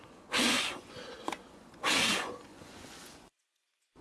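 Two hard puffs of breath blown by mouth into a Harley-Davidson Sport Glide's air cleaner housing to clear out loose debris, about half a second and two seconds in. The sound cuts out abruptly near the end.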